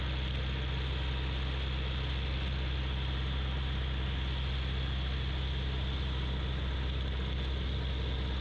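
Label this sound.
boat engine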